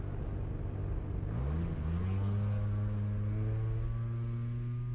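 An RC aircraft's electric motor and propeller with a rushing wind-like noise. The hum rises in pitch about one and a half seconds in, then holds steady.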